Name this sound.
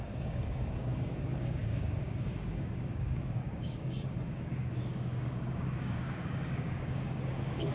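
turboprop aircraft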